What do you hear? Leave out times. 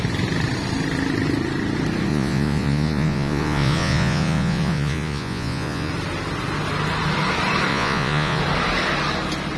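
Road traffic: motor vehicles, among them motorcycles, passing on the street, the noise swelling and fading a few times.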